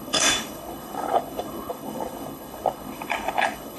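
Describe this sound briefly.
Plastic battery compartment covers on a desk ornament's plastic base being unclipped and pried off by hand: a series of sharp clicks and snaps.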